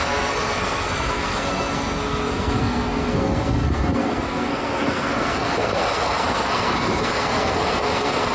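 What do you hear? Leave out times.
John Deere 8370R tractor's 9.0-litre six-cylinder diesel engine idling steadily.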